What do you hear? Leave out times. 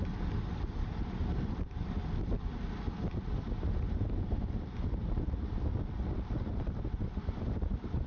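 Wind buffeting the microphone of a camera riding on a road bicycle at speed, a loud, steady low rumble.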